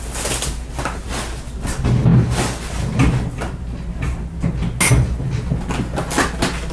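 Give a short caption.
Hands handling a cardboard hobby box of trading cards and the card packs inside it: irregular rustling, scraping and light taps.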